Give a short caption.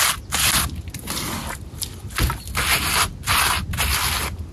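Loose clay soil being scooped and packed by a gloved hand.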